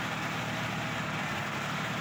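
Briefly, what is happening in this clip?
Sonalika DI-50 RX tractor's diesel engine running steadily, heard close up from the driver's seat.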